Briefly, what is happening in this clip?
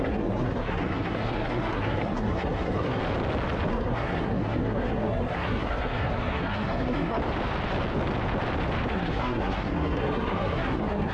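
Loud, steady wind noise buffeting the microphone, the rush of air heard while riding an electric scooter.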